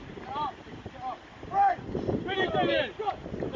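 Several voices shouting short calls around a rugby scrum, the loudest about two seconds in, over wind buffeting the microphone.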